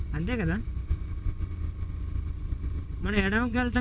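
A motorcycle is being ridden at a steady pace, its engine a low, even rumble under wind noise on the microphone. A man's voice speaks briefly just after the start and again from about three seconds in.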